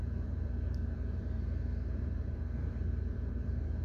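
Steady low rumble with a faint steady hum over it, without a break.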